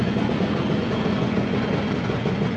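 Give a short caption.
Scooter engines idling, a steady fast pulsing that holds throughout.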